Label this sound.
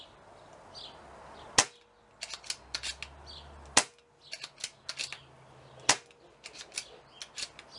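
air rifle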